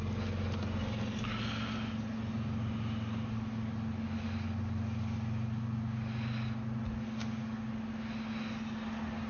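A steady low mechanical hum with a deeper hum underneath that drops away near the end, and a single sharp click about seven seconds in.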